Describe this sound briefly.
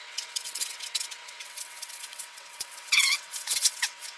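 Hands working on a Honda Grom's plastic body panels and wiring connectors: scattered clicks, taps, rustles and squeaks, with a few louder rattles of the panels, as a turn-signal connector is plugged in and the fairing is fitted.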